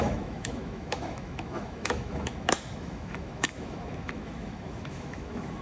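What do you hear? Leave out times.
Thin plastic water bottle crackling and clicking as it is drunk from and handled: a string of irregular sharp cracks over a steady low background noise.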